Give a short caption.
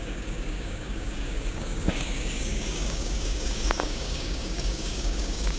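Steady low rumble of vehicle engines as vehicles creep onto a ferry's enclosed car deck, with a few sharp clanks and knocks along the way.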